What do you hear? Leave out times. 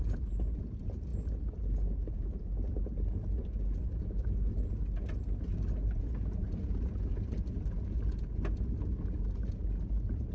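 Car driving.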